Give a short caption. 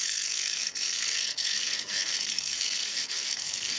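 Turning tool cutting very hard wood spinning on a wood lathe.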